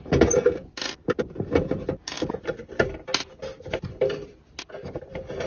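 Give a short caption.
Screws being backed out of a rework station's metal case with a screwdriver, with irregular clicks, small knocks and scrapes as the screws are set down on the desk and the case is handled.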